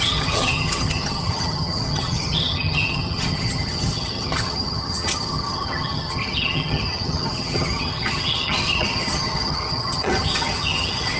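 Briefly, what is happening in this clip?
Insects trilling on one steady high note.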